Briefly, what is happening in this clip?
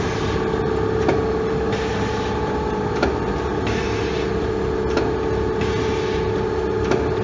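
Special Adhesive Process Machine MkIII F1 running steadily in production with a continuous mechanical hum.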